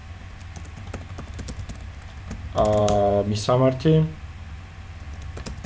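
Typing on a computer keyboard: quick, irregular key clicks as code is entered.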